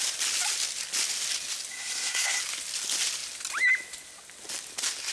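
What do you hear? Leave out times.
Andalusian podenco hounds giving short, high yelps, about five of them.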